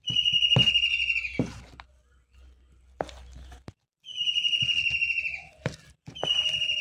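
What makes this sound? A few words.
whistle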